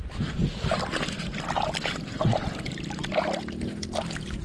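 Footsteps in rubber flip-flops on wet mud at a lake's edge: a string of irregular wet scuffs and slaps.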